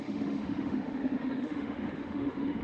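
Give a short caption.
Siemens Class 700 electric train standing at the platform, its onboard equipment humming steadily.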